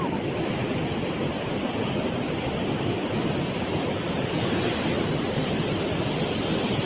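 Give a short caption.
Low surf breaking on a sandy beach: a steady, even wash of waves.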